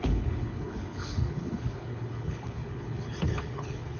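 Two sharp knocks, a loud one just after the start and a slightly softer one near the end, over a low steady rumble.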